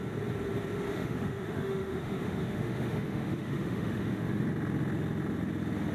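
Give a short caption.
Cockpit noise of a Piper PA-31 Navajo Chieftain's twin piston engines and propellers during the landing roll-out, a steady heavy hum that gradually eases.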